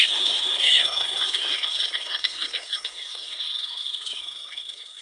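Recorded nature ambience: a steady high trilling chorus with many quick chirps over it, fading out to silence near the end.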